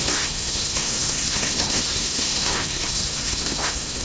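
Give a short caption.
Potato cubes and green beans frying in a pan of oil and butter, with a faint, steady sizzle. A few light clicks come as the food is stirred.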